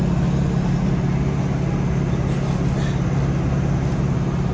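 Steady low drone of a lorry's engine and road noise, heard from inside the cab while it is being driven.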